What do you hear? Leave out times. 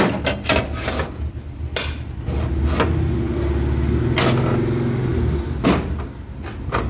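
Scattered clicks and knocks of hands handling the sheet-metal controller bracket and panels in the controller bay of a Ricoh MP 4002/5002 photocopier, over a low steady hum.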